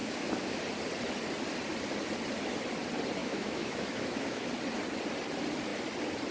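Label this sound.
waterfall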